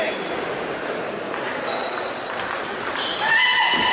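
Busy table tennis hall: a steady din of voices with scattered light clicks of celluloid balls on tables and paddles. About three seconds in, a sustained ringing tone with several pitches at once begins and becomes the loudest sound.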